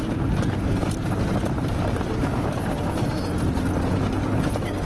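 A car driving over a bumpy mountain road: steady low engine and road rumble with irregular knocks and rattles from the jolting.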